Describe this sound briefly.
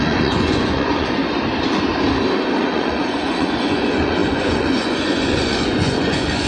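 CSX freight cars rolling past at close range: the steady, loud clatter and rumble of steel wheels on the rails.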